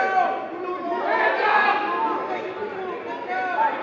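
Spectators and team members in a gym talking and calling out over one another, several voices at once, with the echo of a large hall.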